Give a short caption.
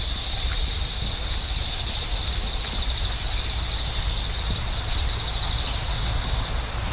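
Night chorus of crickets with bell crickets (suzumushi) singing: a steady, high-pitched ringing that goes on without a break, over a faint low rumble.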